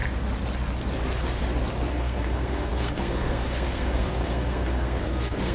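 Crickets chirping in a steady, evenly spaced pulse, several chirps a second, over a low steady hum.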